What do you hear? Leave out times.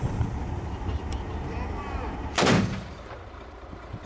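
Heavy gunfire over a steady low vehicle rumble.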